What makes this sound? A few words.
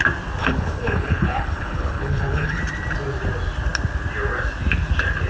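water tap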